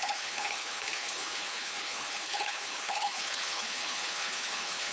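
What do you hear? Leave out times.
Steady rushing of a shallow rocky stream.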